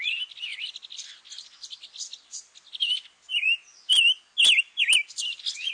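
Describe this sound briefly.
Small songbirds calling: dense runs of short, sharp, high chirps repeating in bursts.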